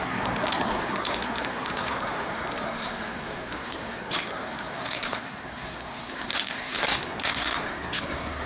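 Gold foil number balloon crinkling and crackling as it is handled and shaken, the sharp crackles coming in quick clusters, loudest about six and a half to seven and a half seconds in.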